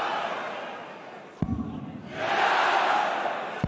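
Steel-tip dart striking a bristle dartboard with a single sharp thud about one and a half seconds in, over an arena crowd. The crowd noise then swells over the last second and a half as the darts pile into the treble 20 toward a 180 maximum.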